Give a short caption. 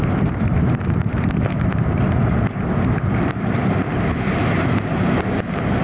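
Steady noisy rumble of a fire engine running at a car fire. A hose stream is spraying water onto the burning car, and there is a hiss and scattered crackles throughout.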